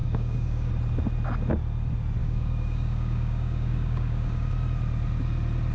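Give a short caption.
BMW K-series 'flying brick' motorcycle engine running steadily.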